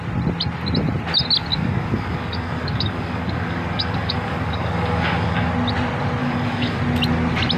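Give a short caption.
Young chicks peeping over and over with short, high-pitched cheeps.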